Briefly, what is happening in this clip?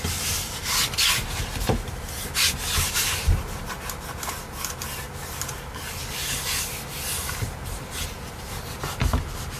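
Hands rubbing and pressing a carbon-fibre vinyl skin onto a MacBook palm rest, in short intermittent brushing strokes. There are a few sharp clicks.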